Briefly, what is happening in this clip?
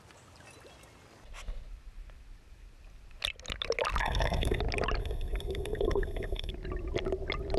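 Muffled underwater gurgling and clicking from a camera held under a trout stream's surface while a brown trout is released.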